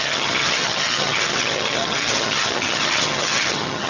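Shutters of many press cameras firing in rapid, overlapping bursts of clicks.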